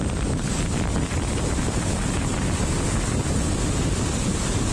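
Steady rushing noise with a low rumble, even in level throughout.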